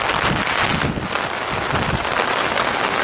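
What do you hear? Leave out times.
Rain falling on an umbrella held over the microphone.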